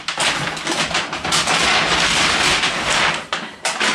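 Large brown kraft paper bag rustling and crinkling as a wrapped gift box is pulled out of it and the bag is lifted away.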